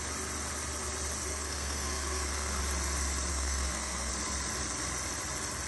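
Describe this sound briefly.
Desktop 16-cylinder swashplate Stirling engine model running steadily, a continuous mechanical running sound from its pistons and swashplate.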